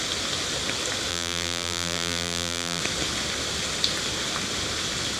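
Steady, even hiss of outdoor background noise, with a few faint ticks and one sharper click about four seconds in.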